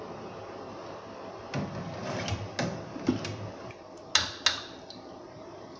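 A steel slotted skimmer clinking and scraping against a stainless steel pot while stirring grated potato in hot water: a run of light metal clicks, with the two sharpest clinks close together about four and a half seconds in.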